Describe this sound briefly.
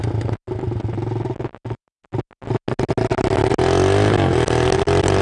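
Lifan 163FML 200cc single-cylinder four-stroke engine on a minibike, revving up and down as it is ridden, its pitch rising and falling again and again, with the sound cutting out briefly a few times. The owner suspects it is running lean under load.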